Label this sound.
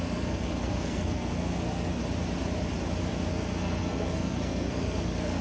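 small engine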